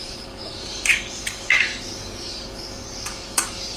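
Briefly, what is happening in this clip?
Eggshells being tapped and cracked against a metal spoon: about a dozen sharp clicks and cracks at irregular intervals.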